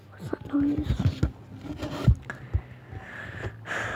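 A girl whispering close to a phone's microphone, with one sharp knock a little over two seconds in and a breathy hiss near the end.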